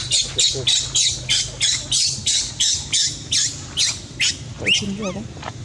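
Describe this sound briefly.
Baby macaque screaming.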